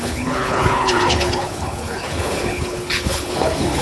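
Two faint, drawn-out calls from a distant animal, one early on and one just past the middle, over low room noise.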